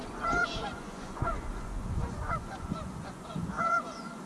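Geese honking: a string of short, clipped honks, roughly one a second.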